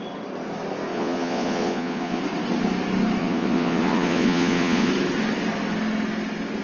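A large potter's wheel spinning with a clay pot on it, the potter's hands and a shaping tool rubbing and scraping against the turning wet clay. The scraping swells about half a second in and eases near the end, over a faint steady hum from the turning wheel.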